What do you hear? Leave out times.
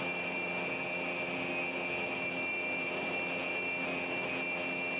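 PAUL K3U800 multi-rip saw running steadily: an even machine hum with a high-pitched whine over it.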